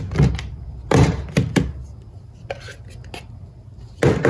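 A metal putty knife scooping Bondo body filler out of its metal can, clicking and knocking against the can and a paper plate: a quick run of clicks at the start, sharp knocks around a second in, and three more near the end.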